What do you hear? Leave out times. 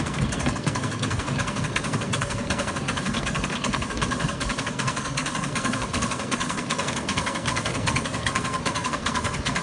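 Miniature steam locomotive running under way, its exhaust beating in a fast, even rhythm with the clatter of its wheels on the track.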